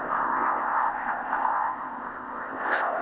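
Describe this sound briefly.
F-15 Eagle fighters, twin Pratt & Whitney F100 turbofans, passing low overhead one after another on landing approach with gear down: loud, continuous jet engine noise that swells and fades as each jet comes over.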